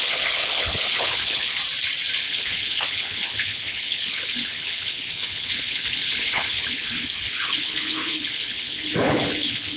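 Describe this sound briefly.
Food sizzling in hot oil in a pan. The sizzle starts suddenly and settles to a steady hiss.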